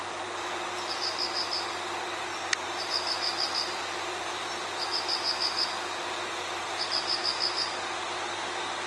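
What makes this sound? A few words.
insect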